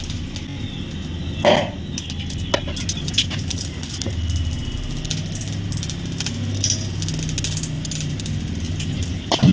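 A sharp metallic knock about one and a half seconds in, then a few lighter clicks, as lumps of ghee are spooned into an aluminium kadai, over a faint steady hum.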